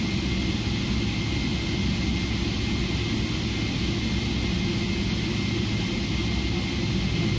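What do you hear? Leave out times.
Boeing 777-300ER's GE90-115B jet engines heard from inside the cabin.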